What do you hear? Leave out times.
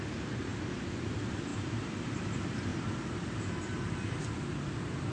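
Steady low rumble of outdoor traffic noise, with wind buffeting the microphone and no single sound standing out.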